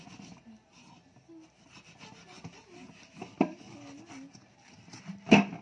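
Fingers rubbing and scraping baking-soda paste over the burnt-on black crust of a metal frying pan, a soft scratchy rubbing. Two sharp knocks come about three and a half and five and a half seconds in, the second the loudest.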